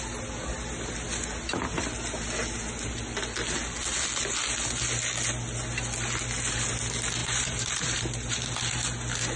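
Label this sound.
plastic wrap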